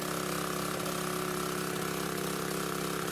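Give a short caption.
Small 2.2 kW inverter generator's single-cylinder engine running on biogas fed through a hose instead of petrol.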